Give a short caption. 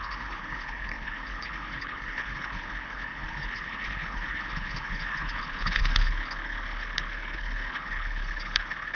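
Dirt bike engine revving up and falling back in repeated bursts under riding load, over a steady rush of wind on the bike-mounted microphone, with a few sharp knocks.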